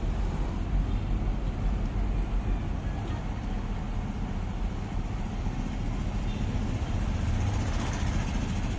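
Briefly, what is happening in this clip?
Motorised sugarcane juice crusher running steadily, its rollers and gears turning with a constant low hum and rumble. A few short clinks come near the two-thirds mark.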